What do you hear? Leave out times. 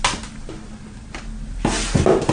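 Hands handling merchandise on a tabletop.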